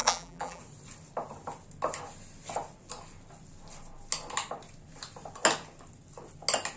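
A spoon scraping and clinking against a bowl while flattened rice (chura) and curd are stirred together, in irregular taps, a few louder than the rest.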